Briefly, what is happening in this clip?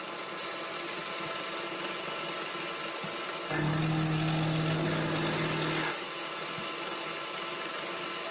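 Sieg X3 CNC mini mill's quarter-inch AlTiN-coated carbide end mill climb-milling 6Al-4V titanium at a quarter-inch depth of cut.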